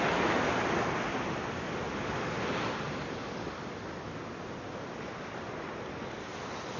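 Ocean surf breaking and washing up a sandy beach, a steady hiss that swells near the start, about two and a half seconds in and again near the end as waves break.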